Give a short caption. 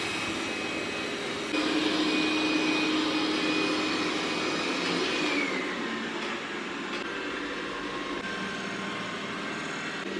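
Xiaomi X10+ robot vacuum-mop running: a steady whir of its suction motor and brushes.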